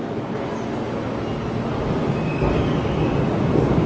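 New York City subway train standing in the station with its doors open, giving a steady rumbling hum that grows louder in the second half.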